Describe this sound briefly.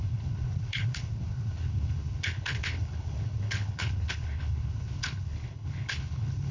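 Motex handheld emboss label maker clicking as its letter wheel is turned and its lever pressed to emboss letters into the plastic tape.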